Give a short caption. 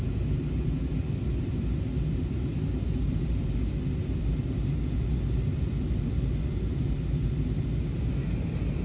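Airbus A319-100 airliner in flight.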